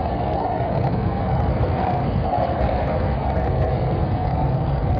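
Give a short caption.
Saikyo Line commuter rapid electric train running at speed: a steady rumble of wheels on rail and running gear.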